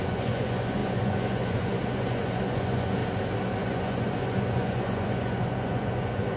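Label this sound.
machine hum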